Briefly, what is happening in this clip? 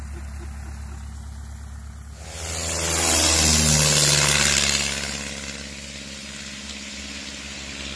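Single-engine light plane's piston engine and propeller as it rolls out and taxis on a grass strip.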